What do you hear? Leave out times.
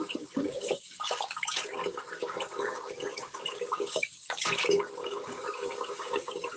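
Bathroom faucet running into a sink while hands splash water onto a face to rinse off shaving cream, the splashing coming in irregular surges over the steady stream.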